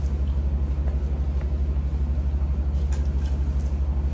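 A steady low hum with a fast, even throb, like a motor or appliance running, with a few faint light taps now and then.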